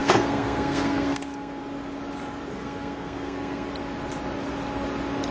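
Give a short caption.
Steady mechanical hum with a constant low tone.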